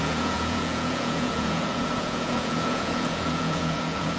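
Chiltern Railways Class 165 Turbo diesel multiple unit pulling away, its diesel engines running with a steady low drone and a thin steady whine above it.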